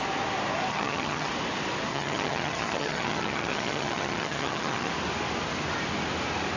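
Steady rushing and splashing of water from splash-pad fountain jets bubbling up out of a shallow pool, with faint voices in the background.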